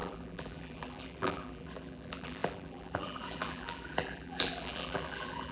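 Oversized Pokémon cards being handled: irregular light taps and rustles of stiff card, the sharpest a little over two-thirds of the way through.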